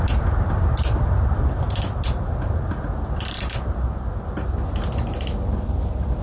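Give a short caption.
Scattered metallic clicks and scrapes of a hand wrench turning a bolt into an untapped mounting hole of a Briggs & Stratton engine.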